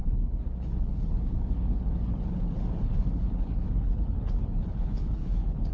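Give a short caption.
Inside the cabin of a Dodge Durango R/T, a 5.7-litre Hemi V8 SUV, slowing on wet pavement: a steady low rumble of engine and tyres on the wet road.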